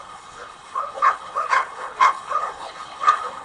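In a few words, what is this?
dog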